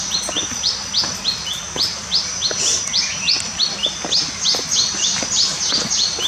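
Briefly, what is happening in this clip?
Forest creature chirping.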